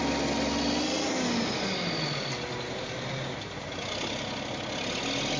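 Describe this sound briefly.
Natural-gas (LNG) engine of a 1994 WhiteGMC WX-64 garbage truck being revved while parked.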